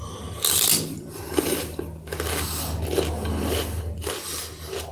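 A bite into a raw celery stalk: one loud crunch about a second in, then quieter crunchy chewing that comes and goes.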